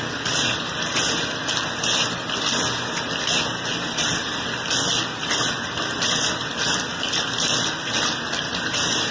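Water running from a bathroom sink faucet over hands being rinsed in the basin, splashing unevenly as the hands move under the stream.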